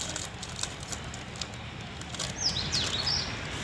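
A small bird chirping: quick, high, downward-sweeping calls at the start and again about two and a half seconds in. Under them is a light rustle of a plastic snack packet being handled and emptied onto a plate.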